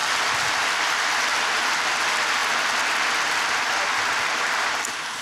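A large audience applauding steadily, dying away near the end.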